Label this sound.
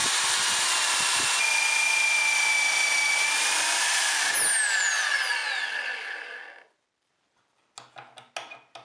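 drill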